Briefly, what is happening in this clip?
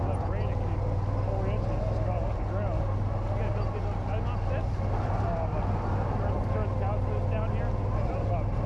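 Small utility vehicle's engine running steadily as it drives, with a steady whine over the low drone.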